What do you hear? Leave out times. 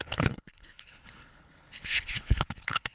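Irregular clicks, scrapes and knocks on a camera mounted on a small bike's handlebars.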